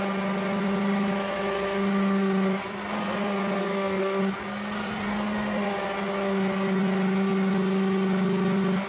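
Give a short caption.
Electric hand sander running over the dried coat on an alloy wheel rim: a steady motor hum that dips briefly now and then as the tool is pressed and moved.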